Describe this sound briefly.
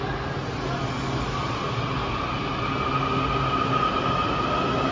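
Washington Metro 7000-series train pulling away from the platform.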